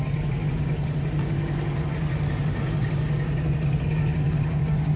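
Second-generation Chevrolet Camaro's engine idling steadily, a strong, even low exhaust note.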